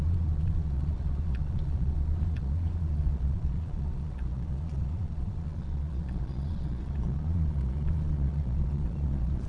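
Steady low rumble of a car's engine and tyres heard from inside the cabin as the car moves slowly through traffic, with a few faint clicks.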